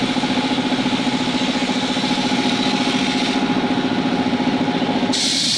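Car-wash pressure-washer pump running with a steady hum and a rapid even pulse, with the hiss of spray over it. Near the end a loud burst of hiss, then the hum stops.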